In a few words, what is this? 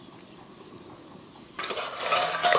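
pot lid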